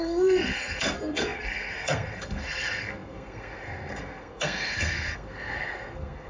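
Wheelie bins being tipped by a refuse truck's Terberg bin lift: sharp knocks of plastic bins against the lift and clattering bursts of rubbish dropping into the truck, with four loud knocks, the last about four and a half seconds in.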